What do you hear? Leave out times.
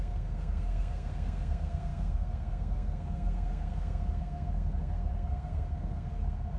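Rathlin Express fast ferry under way: its engines run with a steady low drone and a steady mid-pitched whine, over an even hiss of wind and rushing water.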